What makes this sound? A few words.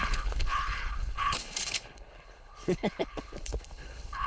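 crow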